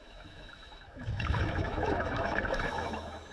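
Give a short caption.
Scuba breathing heard underwater.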